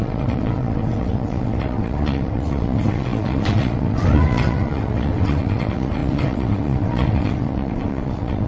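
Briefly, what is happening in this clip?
MAZ-215 articulated diesel city bus heard from inside the passenger cabin while driving: a steady engine and drivetrain drone with rattles and knocks from the body.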